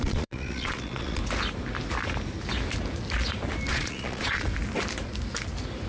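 Footsteps of a person walking, irregular steps roughly two a second, with a momentary cut in the sound just under half a second in.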